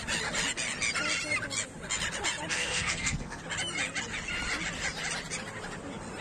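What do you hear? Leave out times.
A flock of gulls, mostly black-headed gulls, calling loudly and in many short overlapping cries close by, with wings flapping right beside the microphone.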